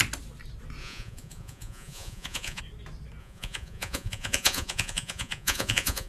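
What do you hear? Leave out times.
Computer keyboard being typed on.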